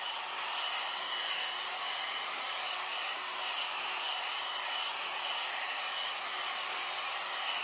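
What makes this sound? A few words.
hair dryer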